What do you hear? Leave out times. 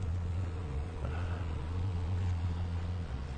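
A motor running steadily with a low hum and a few fainter steady tones above it.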